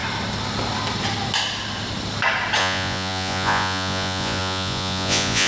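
Scattered sharp metallic knocks and clicks from hands working on the aluminium header track of a DORMA automatic sliding door, with a cluster of quicker clicks near the end, over a steady low hum.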